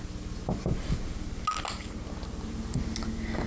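Light clicks and taps of fountain pens and pen caps being handled and set down, with a sharper double click about one and a half seconds in.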